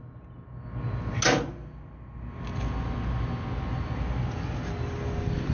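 A single heavy clunk about a second in, typical of a 480 V contactor pulling in or dropping out as the pendant button is pressed. After it comes a steady low hum with faint steady tones.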